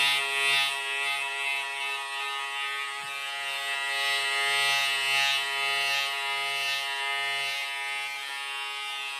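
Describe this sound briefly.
Electric hair clipper running continuously with a steady buzzing hum.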